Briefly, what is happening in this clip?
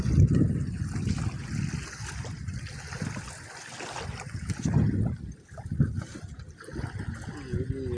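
Irregular rushing and sloshing of sea water around a wooden outrigger canoe at the shoreline, swelling and fading, with wind noise on the microphone.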